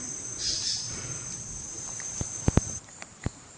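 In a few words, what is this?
insects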